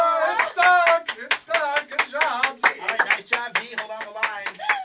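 Several people laughing loudly together, broken by quick sharp claps.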